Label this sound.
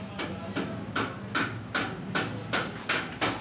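hammer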